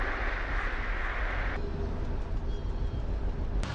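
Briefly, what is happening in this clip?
Steady rumble and road noise of a moving car, in several short clips cut together.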